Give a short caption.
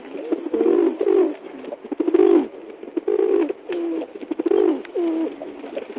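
Rock pigeons cooing.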